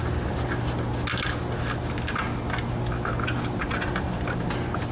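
Light clicks and taps of hardware as bolts are started by hand through the roof-rack fairing into its mounts. There are two close clicks about a second in, a sharper one midway and a few faint ones later, over a steady low hum.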